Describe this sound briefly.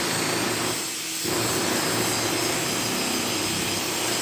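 Electric angle grinder cutting into steel, a continuous high whine and grinding hiss. Its tone shifts several times as the disc bites in and eases off.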